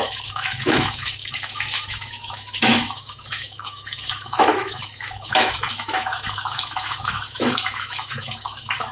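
A wooden spoon stirring thick, soupy vegetable khichuri in an aluminium pot to mix in ghee: wet sloshing and squelching, with the spoon knocking against the side of the pot about six times, loudest about three and five and a half seconds in.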